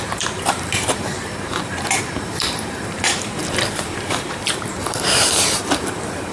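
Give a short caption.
Close-up eating sounds of chow mein noodles.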